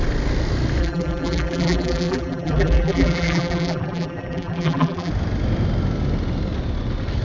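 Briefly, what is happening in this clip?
Kawasaki dirt bike engine running as the bike is ridden, its pitch rising and falling with the throttle.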